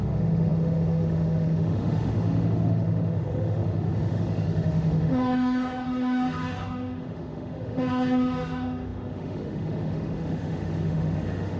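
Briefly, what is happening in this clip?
EMD NW2 switcher's V12 567 diesel engine running as it approaches and passes.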